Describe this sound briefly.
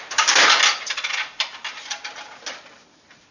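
Stiga Play Off table hockey game in fast play: the control rods clattering as they are twisted and pushed, and the puck clicking against the plastic players and boards. It comes in irregular flurries of rapid clicks and knocks, with short lulls between them.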